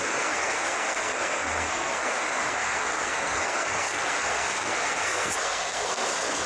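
River current flowing steadily in a shallow, rushing hiss, with a brief click about three and a half seconds in and a sharper one about five seconds in.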